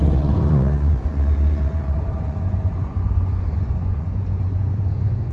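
A car engine running nearby, a steady low hum that rises a little in pitch near the end.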